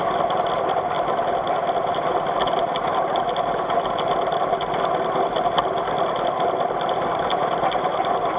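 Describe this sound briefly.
Polly V miniature live steam locomotive running steadily along the track: a constant mechanical running noise that does not rise or fall.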